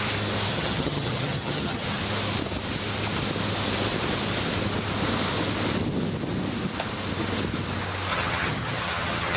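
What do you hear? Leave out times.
Strong wind buffeting the microphone over rushing, splashing water, with the steady low hum of the RIB's outboard motor underneath.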